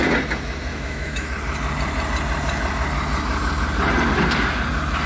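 Flatbed tow truck's engine idling steadily.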